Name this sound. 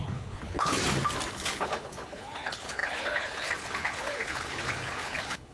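bowling pins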